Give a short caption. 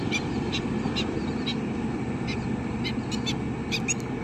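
Passenger train rumbling along the track, fading steadily as it moves away.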